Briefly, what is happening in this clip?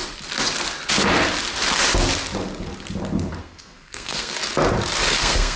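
Clear plastic packaging bag crinkling and rustling in irregular bursts as hands handle a bagged motorcycle body armour, with a few soft thumps as it is moved on the table.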